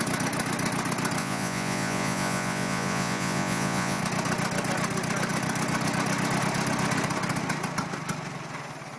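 1920 Cletrac Model F crawler tractor's engine idling with an even beat, then fading and slowing over the last two seconds as it dies. It is running only on the fuel left in the carburettor bowl.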